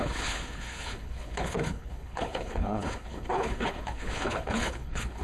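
White foam packing insert being worked loose and pulled out of a cardboard box: irregular scraping, squeaking and rustling as foam rubs on cardboard, with a dull knock about two and a half seconds in.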